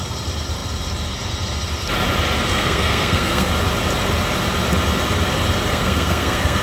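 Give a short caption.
Steady hum of running machine-shop machinery.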